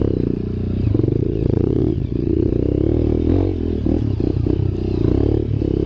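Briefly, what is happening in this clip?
Dirt bike engine running continuously under load on a rough trail, with knocks and clatter from the bike over uneven ground and one sharp knock late on.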